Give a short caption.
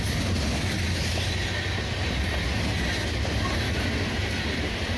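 Florida East Coast Railway diesel freight train passing close by: a steady low rumble with the wheels clicking and the hopper cars and boxcars rattling as they roll past.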